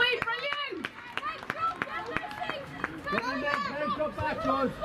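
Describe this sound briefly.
High-pitched raised voices shouting and calling during a football match.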